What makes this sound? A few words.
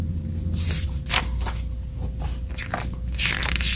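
paper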